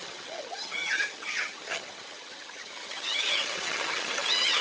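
Children shrieking and squealing in short, high-pitched bursts while playing in a shallow river, over the steady rush of the stream.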